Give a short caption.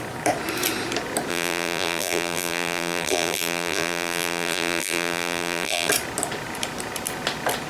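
Lock pick and tension wrench working the pin tumblers of a solid-brass American Lock 5530 padlock: irregular small metallic clicks and ticks, a few louder than the rest.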